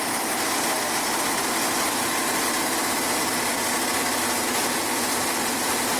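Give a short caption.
Diesel locomotive engine running steadily under way, heard from inside the driver's cab, a constant drone with a few steady humming tones.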